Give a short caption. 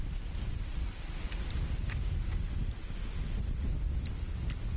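Wind buffeting the microphone, a steady low rumble throughout.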